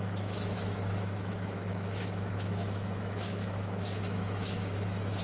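A steady low background hum, with faint short ticks scattered through it.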